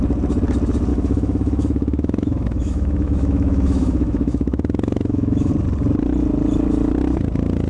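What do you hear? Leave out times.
A 250 cc single-cylinder four-stroke trail motorcycle running at low speed on a rough dirt path, with rattles and knocks from the bike over the bumps.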